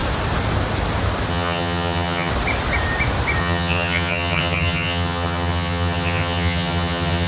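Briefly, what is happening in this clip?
Outdoor ambience.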